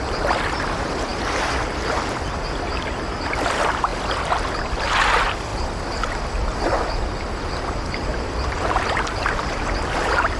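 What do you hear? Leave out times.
Small ocean waves lapping and washing at the shoreline: a steady wash of water broken by frequent short, irregular splashes.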